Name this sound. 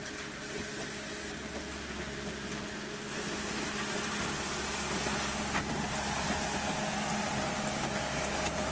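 track machine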